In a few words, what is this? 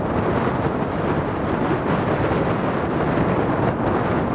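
jet engine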